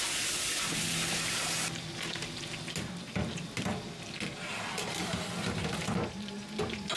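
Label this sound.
water tap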